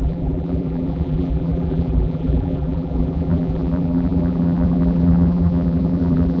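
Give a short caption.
Heavy diesel trucks running on the road: a steady low rumble with engine tones that shift in pitch as they pull and pass.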